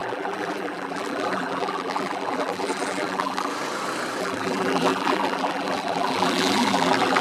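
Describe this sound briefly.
Road traffic noise.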